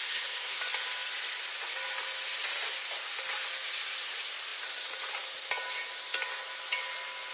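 Raw chicken pieces sizzling in hot oil in a wide metal pan as a wooden spoon stirs them. From about five and a half seconds in, a few sharp knocks of the spoon against the pan leave it ringing briefly.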